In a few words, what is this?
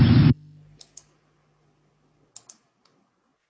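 computer click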